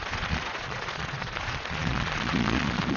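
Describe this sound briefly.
Heavy rain falling steadily.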